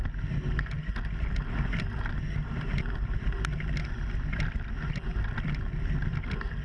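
Mountain bike ridden over a dirt trail, heard from a camera mounted on the bike: a steady low rumble of tyres and wind on the microphone, with frequent sharp clicks and rattles from the bike over the bumps.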